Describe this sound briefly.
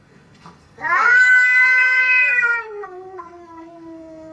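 A grey domestic cat yowling in long, drawn-out meows.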